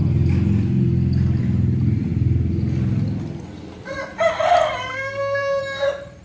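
A rooster crows once, starting about four seconds in: one drawn-out crow of about two seconds, the loudest sound here. Before it a low engine rumble runs and fades out about three and a half seconds in.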